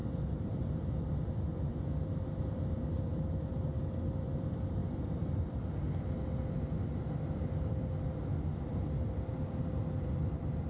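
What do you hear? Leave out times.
Cabin noise of an Airbus A320 in flight, heard from a window seat over the wing: a loud, steady rumble of the jet engines and rushing air, with a steady mid-pitched hum running through it.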